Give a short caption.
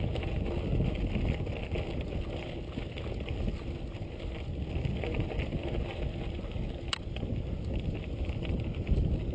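Giant Boulder 0 29er mountain bike riding over a rough dirt singletrack: continuous tyre rumble and frame rattle that rises and falls with the terrain, with wind on the microphone.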